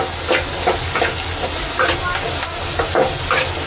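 Metal spatula scraping and knocking against a metal kadhai in irregular strokes, two or three a second, while diced vegetables sauté in hot oil with a steady sizzle.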